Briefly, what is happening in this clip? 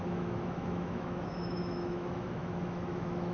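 An MTR M-Train electric multiple unit standing at the platform with its doors open, its onboard equipment humming steadily with a few constant low tones.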